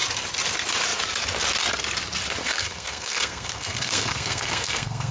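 Leaves rustling and twigs snapping in sharp, irregular crackles as fruit is pulled off a fruit tree's branches by hand.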